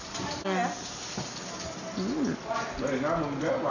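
Indistinct voices of several people talking in short snatches, with a faint steady hiss underneath.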